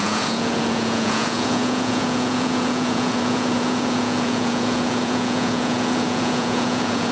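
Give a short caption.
John Deere 8640 tractor's six-cylinder turbo diesel engine, throttled up by hand at the injection pump.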